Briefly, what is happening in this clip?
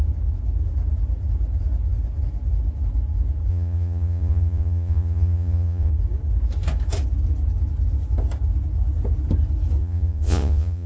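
A vehicle engine idles with a steady low rumble, heard from inside the cab.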